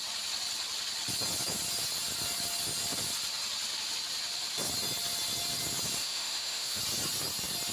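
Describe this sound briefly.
Engine-driven vertical band sawmill running with a steady high whine as its blade rips a mahogany log lengthwise into boards.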